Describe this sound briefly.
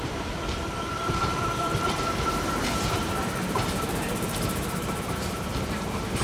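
Indian Railways passenger coaches rolling past close by, a steady rumble with the clickety-clack of the wheels over rail joints.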